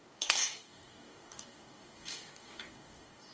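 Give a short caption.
Small metal lockpicking tools and a key clinking and rattling as they are handled and set down on a workbench.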